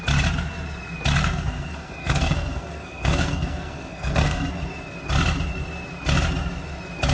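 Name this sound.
diesel engine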